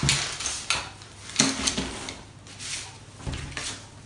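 Clear plastic bag crinkling and rustling as it is handled on a tabletop, in several short bursts, the loudest about one and a half seconds in.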